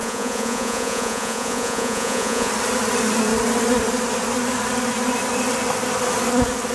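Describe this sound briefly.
Loud, steady buzzing of a large cluster of honey bees at close range, a colony disturbed by its comb being cut out.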